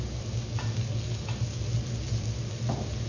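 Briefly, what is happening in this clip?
White fish fillets frying on a hot teppanyaki iron griddle.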